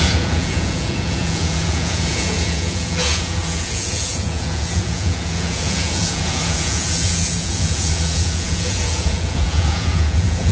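CSX freight train's hopper cars rolling past on a steel girder bridge: a steady, loud low rumble of steel wheels on rail, with brief higher rasps from the wheels about half a second and three and a half seconds in.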